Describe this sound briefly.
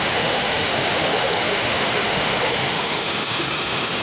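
A brook running steadily, an even rushing of water.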